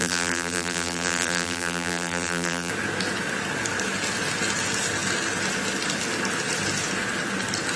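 Hot oil sizzling steadily as vegetable pakoda batter fries in a kadai, with small crackles and pops throughout.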